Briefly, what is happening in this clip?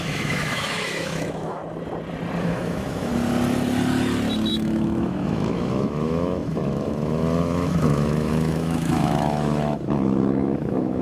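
Motorcycle engines on the road.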